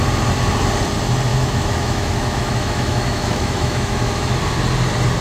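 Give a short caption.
Boom crane truck's engine running steadily with a low hum.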